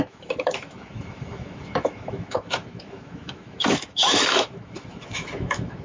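Scattered clicks and rattles of parts being handled. About three and a half seconds in, a cordless power tool whirs twice: a short burst, then a run of about half a second, as it drives a bolt out at the headlight.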